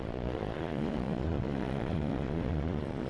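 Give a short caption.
Ocean surf breaking on the shore, mixed with wind buffeting the microphone; a steady, even noise throughout.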